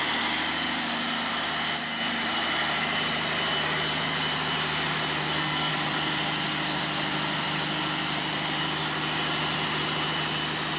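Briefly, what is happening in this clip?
Small model boat's motor running steadily with an even, engine-like hum.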